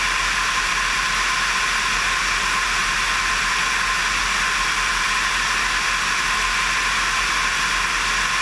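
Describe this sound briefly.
Steady rush of airflow and engine drone from a light aircraft in cruising flight, heard through a camera mounted out on the wing, so wind noise on the microphone dominates. It holds the same level with no change.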